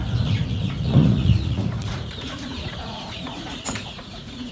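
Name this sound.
rooster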